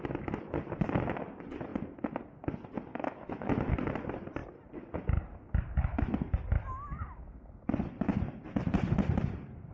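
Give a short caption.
Fireworks salute: aerial shells bursting in rapid volleys of bangs and crackle.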